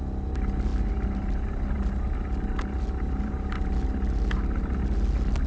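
Low, buffeting rumble of wind and motion on a moving bike-mounted camera's microphone, with a faint steady hum above it and a few small clicks about two and a half to four and a half seconds in.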